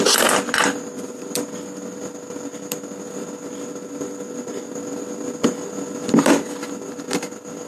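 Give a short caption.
A Canon EOS 650D DSLR being taken apart by hand to replace its LCD screen.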